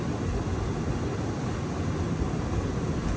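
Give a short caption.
Steady rushing of a waterfall and stream flowing over rocks.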